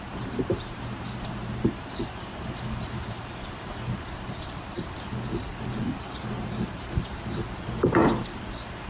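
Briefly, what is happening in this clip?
Wooden rolling pin rolling small pieces of dough on a floured wooden board, with faint scattered ticks.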